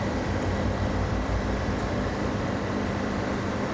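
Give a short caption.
V/Line diesel-electric locomotive's engine running steadily at a constant speed, a low even hum under a broad rumble.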